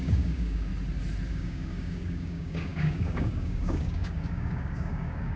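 Pickup truck's engine running at low speed as it rolls slowly forward, heard from inside the cab as a steady low rumble, with a few faint knocks about three to four seconds in.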